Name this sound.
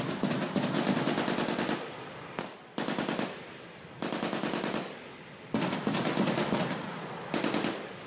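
machine gun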